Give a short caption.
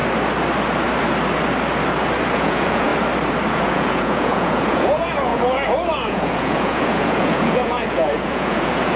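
Steady rush of stream water tumbling over rocks in white-water rapids.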